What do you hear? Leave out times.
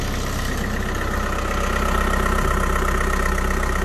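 Toyota Land Cruiser BJ43's four-cylinder diesel engine idling steadily.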